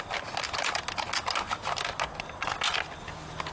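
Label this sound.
impact wrench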